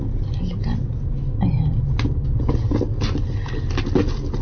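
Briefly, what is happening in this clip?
Handling noise of a crossbody bag being put on and held up: scattered light clicks, taps and rustles of the bag and its strap, over a low steady hum.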